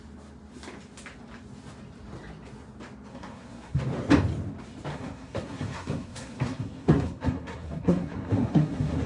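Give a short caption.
Handling noises: a brown paper bag crinkling as it is opened.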